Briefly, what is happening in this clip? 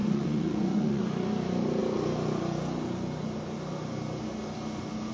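A motor vehicle passing on the street.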